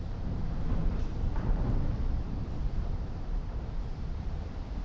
Casa Tatu, Montevideo - ambience, wind
Casa Tatu, Montevideo
(remote microphone: Raspberry Pi Zero + IQAudio Zero + AOM5024HDR)